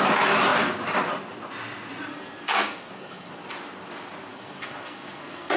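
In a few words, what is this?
elevator door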